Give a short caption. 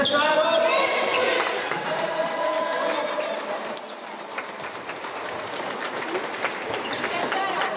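Children's voices chattering and calling out in a reverberant sports hall, with scattered knocks on the wooden floor throughout.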